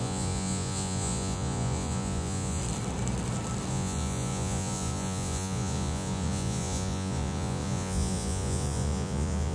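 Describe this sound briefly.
Steady construction-site noise: a heavy machine's engine running with a low, even hum, under wind noise on the microphone.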